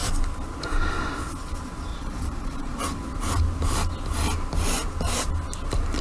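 Coloured pencil sketching on paper: a run of short, scratchy strokes.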